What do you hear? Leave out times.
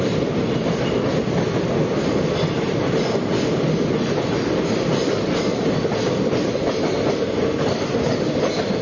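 A train running on the rails: a steady rumble of wheels with clickety-clack over the rail joints.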